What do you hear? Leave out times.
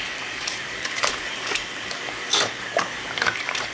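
Outboard carburetor body being handled and scrubbed over a bucket of hot soapy water: irregular clicks and scrapes of metal with light splashing.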